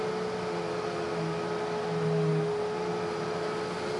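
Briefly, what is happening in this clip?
Hoover WindTunnel Bagless upright vacuum's 12-amp motor running steadily at a fixed whine while it is pushed over carpet picking up sand, cereal and hair.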